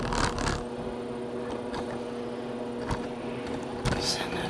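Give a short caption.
A steady low machine hum runs throughout.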